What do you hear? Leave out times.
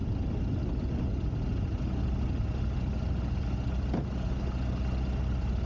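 Pipistrel Virus SW light aircraft's 80 hp Rotax 912 engine running at low power, mixed with wind and ground rumble as the plane rolls out on grass.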